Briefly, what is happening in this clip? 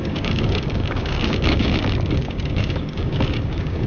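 Riding noise of a bicycle, picked up by a camera on the bike: a steady rumble of wind and tyres, broken by frequent small knocks and rattles as it rolls over brick-paved paths and asphalt.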